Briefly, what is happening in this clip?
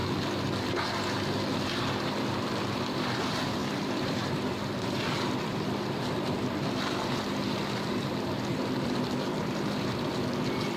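Spatula stirring rice and lentils in a non-stick pan on the heat: a handful of short scraping strokes against the pan over a steady low sizzle from the rice still cooking.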